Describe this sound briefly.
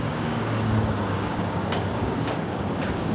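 Steady outdoor urban background noise with a low hum, like distant traffic.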